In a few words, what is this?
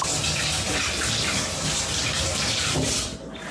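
faucet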